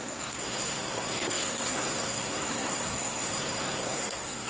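Night insects such as crickets calling with a steady, high-pitched trill, with a couple of soft rustles in leaf litter and a sharp click near the end.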